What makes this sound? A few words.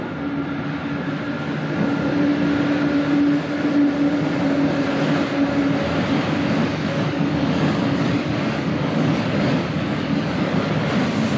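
freight train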